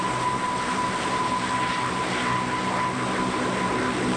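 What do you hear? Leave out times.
Four Allison 501 turboprop engines of the Aero Spacelines Super Guppy Turbine running on the ground: a steady high turbine whine over a propeller drone.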